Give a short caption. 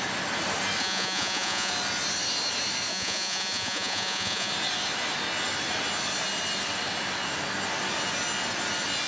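Steady workshop machinery noise, a loud, even rushing sound without distinct strokes or pauses.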